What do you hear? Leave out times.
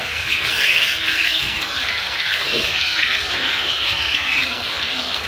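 HO-scale model train, an EF81 electric locomotive hauling Twilight Express coaches, running on KATO Unitrack: a continuous high-pitched running noise of wheels on rail and the motor, swelling and fading as it goes.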